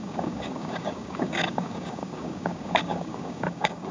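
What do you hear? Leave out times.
Footsteps on a concrete jetty with light, uneven clicks and knocks from handling the camera while walking, over a steady low outdoor background.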